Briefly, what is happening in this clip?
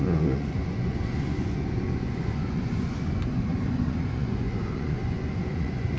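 Steady low rumble of a car's engine and road noise heard from inside the cabin as it drives slowly.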